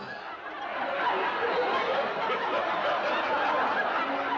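Audience laughter from a sitcom laugh track, growing louder about a second in and holding.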